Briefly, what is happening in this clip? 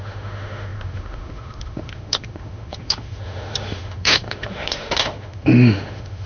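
Sharp metallic clicks as an aluminium beer can's pull-tab is worked and cracked open.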